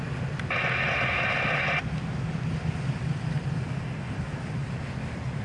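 Freight train of autorack cars rolling past with a steady low rumble. About half a second in, a railroad scanner radio gives a burst of static lasting just over a second.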